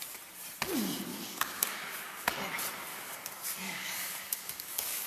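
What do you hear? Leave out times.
Bare forearms and hands clashing and slapping in quick, irregular knocks as two men spar Wing Chun style, with a few short grunts and hard exhales between the exchanges.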